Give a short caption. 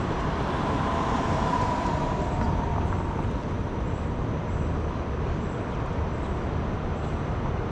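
Outdoor street ambience beside a road: a steady hum of traffic.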